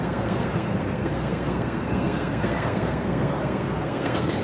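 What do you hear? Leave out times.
Automatic poultry slaughtering line running: the overhead shackle conveyor carrying hanging chickens makes a steady mechanical noise.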